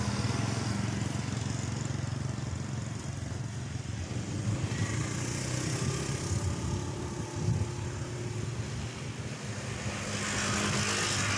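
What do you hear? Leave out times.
Road traffic going by: cars and motorcycles passing one after another, with a steady engine rumble that swells as each one passes.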